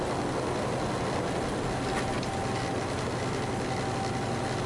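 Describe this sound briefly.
Semi truck's diesel engine and road noise heard from inside the cab while cruising at highway speed: a steady, even drone with a faint constant hum above it.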